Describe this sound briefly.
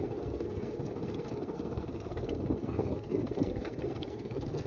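A small engine running at a steady drone, with scattered light crackles as twigs and small fish are picked over by hand on a net.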